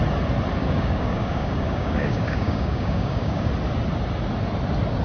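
Steady low roar of heavy ocean surf breaking below, mixed with wind rumbling on the microphone.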